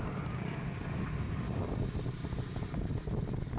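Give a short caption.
Small four-stroke Honda Supra motorcycle engine running at steady road speed, pulling a homemade three-wheeled cargo cart, with wind rushing over the microphone.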